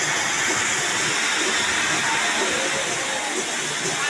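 Several ground fountain fireworks (flower pots) spraying sparks with a steady hiss.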